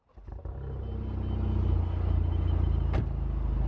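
Alfa Romeo Giulia's 2.0-litre turbo four-cylinder running, heard close at the exhaust tip as a steady low rumble that builds in the first couple of seconds, with one short sharp sound about three seconds in.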